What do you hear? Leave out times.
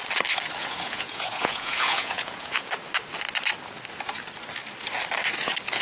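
Crinkling, rustling handling noise with scattered sharp clicks as an ice angler works a pike tip-up rig by hand at the hole, with crunching snow and stiff winter clothing.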